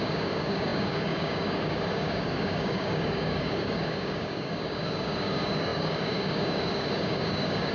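Jet engines of an airliner running steadily: a continuous rumble with a thin high whine held on one pitch.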